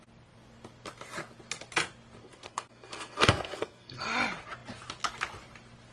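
Cardboard box being opened by hand: scattered clicks and scrapes of the flaps and lid, a thump about three seconds in, then a rustle of packaging.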